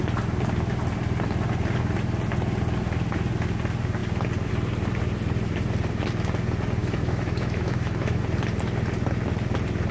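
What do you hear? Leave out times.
Butane cartridge camp stove burning steadily under a lidded pot of water heating toward the boil, with faint scattered ticks.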